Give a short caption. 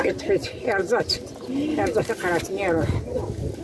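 A woman's voice speaking in short, wavering phrases with pauses between them.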